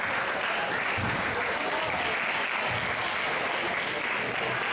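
Crowd of spectators applauding steadily, dense clapping with a few voices mixed in.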